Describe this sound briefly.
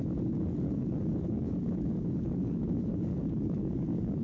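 Jet airliner heard from inside the cabin over the wing as it rolls along the runway: a loud, steady low roar and rumble from the engines and wheels.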